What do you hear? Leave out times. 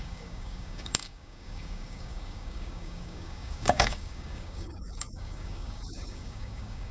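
Thin metal wire being cut into short lengths with wire cutters for model railings.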